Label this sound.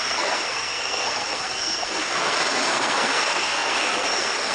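ocean waves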